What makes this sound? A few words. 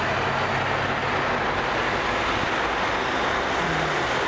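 traffic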